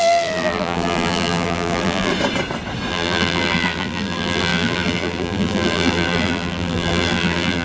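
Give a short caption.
Freight train passing behind a 2ES6 "Sinara" electric locomotive.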